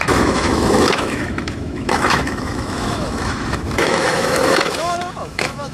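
Skateboard wheels rolling on pavement, broken by several sharp clacks of the board being popped, landing and hitting the ground. Near the end there are a few short gliding tones.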